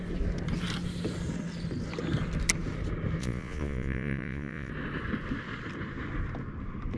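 Wind on the microphone and water lapping at a bass boat's hull, with a steady low hum that stops about two-thirds of the way in. One sharp click comes near the middle.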